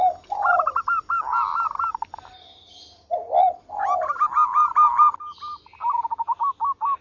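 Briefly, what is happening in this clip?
Zebra dove (perkutut) cooing: a run of phrases, each a quick burst of staccato notes with short pauses between phrases.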